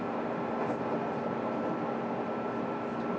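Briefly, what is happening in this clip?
JR East 205 series electric train, motor car MoHa 205-612, running at a steady speed, heard inside the passenger cabin: continuous wheel-and-rail running noise with several steady whining tones that hold their pitch throughout.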